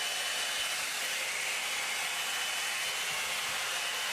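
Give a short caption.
Drybar Double Shot oval blow dryer brush running steadily as it is worked through hair.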